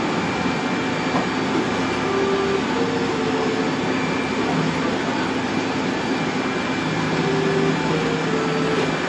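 Many robot vacuums running at once, a steady combined whirring of their motors. A couple of short steady tones rise above it, about two seconds in and again near the end.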